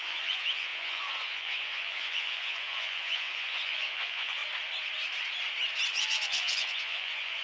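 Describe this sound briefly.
A few faint bird chirps and a short trilling call.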